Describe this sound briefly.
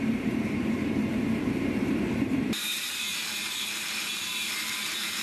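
Power tool working steel in a smithy, in several segments that switch abruptly between a low rushing sound and a high hiss.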